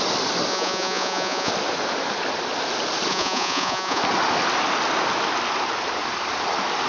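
Water rushing and churning below a canal lock's gates as the lock is let out: a steady rush of white water.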